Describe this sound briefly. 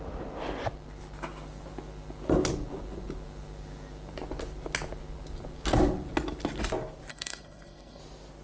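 Hands unboxing a smartphone: scattered knocks and taps of the cardboard box and its lid.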